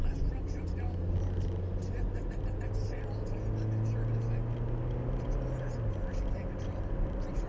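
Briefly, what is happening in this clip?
Car pulling away from a stop and accelerating, heard from inside the cabin.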